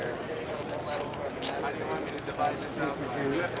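Background chatter of people talking, with a few faint crinkles from a foil card-pack wrapper being worked open by hand.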